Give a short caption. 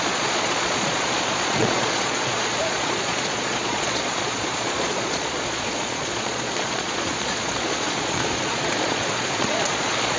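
Steady rushing hiss like rain or running water.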